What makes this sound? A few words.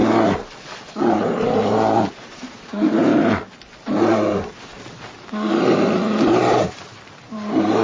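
animal roar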